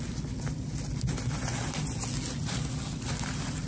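Bubble wrap crinkling and rustling as it is folded and pressed flat by hand, with faint scattered clicks and one thump about a second in.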